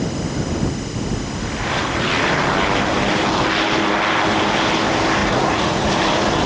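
Single-engine high-wing light aircraft's engine and propeller, growing louder about two seconds in as it rolls past along the ground, with a steady engine tone holding from about three seconds in.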